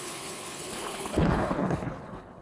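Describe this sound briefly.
Cinematic whoosh effect: a steady rushing, jet-like noise with faint rising whistling glides that builds gradually.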